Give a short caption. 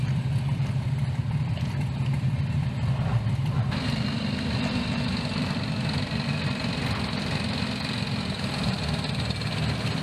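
Heavy military vehicle engines running steadily, ending with an M1 Abrams tank driving across a pontoon bridge.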